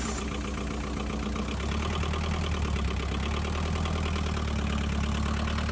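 A Perkins diesel engine in a JCB 208s, running steadily just after its first start in years. It is freshly running on a rebuilt injector pump, which has cured its failure to start.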